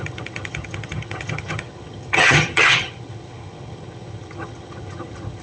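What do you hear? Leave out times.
Rapid, light scratching of a small pointed tool across a spray-painted sheet, etching fine lines into the paint in quick strokes with short pauses, over a steady faint hum.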